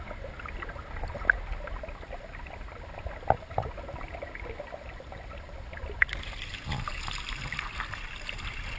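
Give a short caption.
Water sloshing and splashing around a camera at the surface.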